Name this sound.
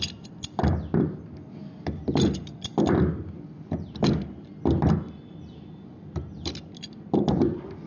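pipe wrench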